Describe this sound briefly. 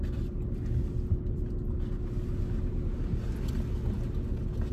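Steady low hum of a car cabin, the vehicle idling with its air running, with faint light clicks and rustles of paper food trays and containers being handled.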